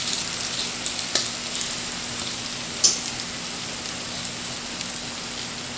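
Cornbread batter sizzling in a hot cast-iron skillet, a steady hiss: the sign of the crust starting to form on the hot pan. A few soft clicks come from a spatula scraping the mixing bowl.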